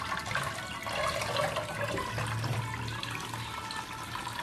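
Cold tap water running steadily onto fresh chhana curds in a mesh sieve, rinsing them so the curds stay soft.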